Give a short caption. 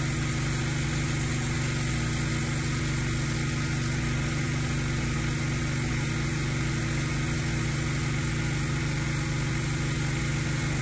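Petrol pressure washer running steadily, with the hiss of its spray on a concrete path.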